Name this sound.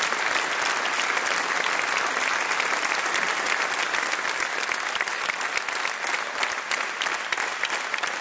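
applause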